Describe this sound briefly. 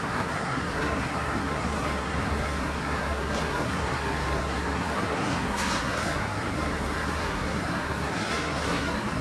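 De-icing truck running and spraying de-icing fluid onto an airliner.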